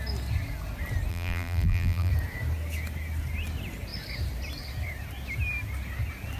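Outdoor background of birds chirping, many short high calls scattered throughout, over a low rumble of wind on the microphone, with one brief thump about one and a half seconds in.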